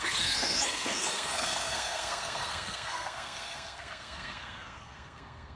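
Traxxas X-Maxx RC monster truck, running its 1600 kV brushless motor on 8S, accelerating flat out on a speed run. A sudden rush of motor whine and tyre noise climbs steeply in pitch in the first second, then fades steadily as the truck gets farther away.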